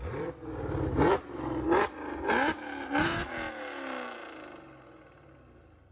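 Chevrolet Camaro SS 1LE's 6.2-litre V8 exhaust being revved in four quick blips, each rising and falling in pitch, then dropping back and settling toward idle.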